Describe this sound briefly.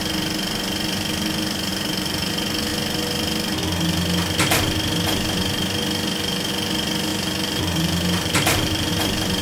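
Old film projector running: a steady mechanical whirring with a few sharp clicks.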